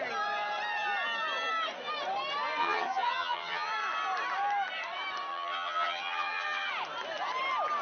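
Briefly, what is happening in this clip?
Crowd of spectators talking over one another.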